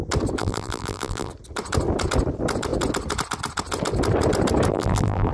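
DLX Luxe TM40 paintball marker on its mechanical trigger frame firing a rapid string of shots, several pops a second in an uneven rhythm.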